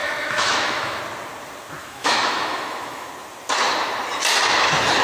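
Tennis ball impacts, the sharp hits of racket on ball and ball on court during serves and rallies, five in all with the loudest about four and a half seconds in. Each hit is followed by a long echo.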